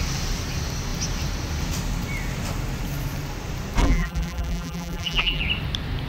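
Outdoor background of a steady low rumble with a few short, high bird chirps, a cluster of them near the end, and a single thump about three and a half seconds in.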